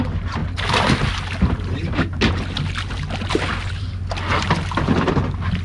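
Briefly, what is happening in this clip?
Fishing boat's engine running with a steady low hum.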